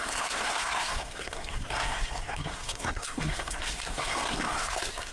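Hands digging through waterlogged mud, with wet squelching, slopping and splashing of muddy water coming in irregular bursts.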